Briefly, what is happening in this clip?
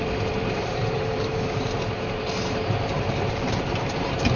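John Deere tractor engine running steadily under load while it pushes a snow plough along a snowy forest road.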